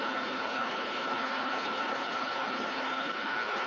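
Steady mechanical whir with a constant high-pitched whine, from a Giddings & Lewis CNC horizontal boring mill running under power.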